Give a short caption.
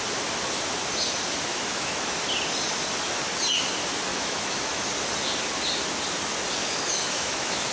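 Short, high chirps of small birds, scattered and intermittent.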